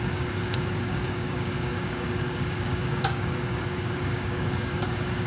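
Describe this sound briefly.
A steady low mechanical hum with one constant tone runs throughout. Over it, a few sharp clinks of metal on a stainless steel cooking pot.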